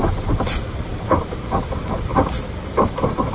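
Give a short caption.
Ballpoint pen writing on paper: faint, irregular short scratching strokes.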